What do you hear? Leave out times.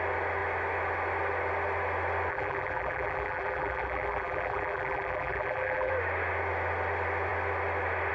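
Magnum CB radio's speaker putting out a steady hiss with a low hum underneath and no voice: an open, unmodulated carrier holding the channel, with the signal meter held high.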